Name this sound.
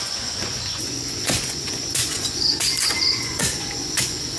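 knife chopping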